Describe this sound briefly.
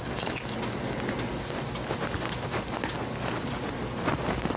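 Hand tools being picked up and handled on a cluttered metal workbench: scattered clicks, taps and light scrapes.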